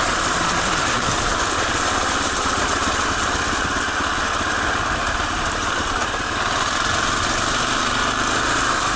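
KTM Freeride 350 single-cylinder four-stroke engine running steadily as the bike is ridden along a wet, rutted dirt track.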